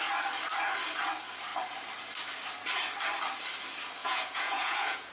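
Cumin seeds sizzling in hot mustard oil in a nonstick kadai, stirred with a wooden spatula that scrapes and taps lightly and irregularly against the pan.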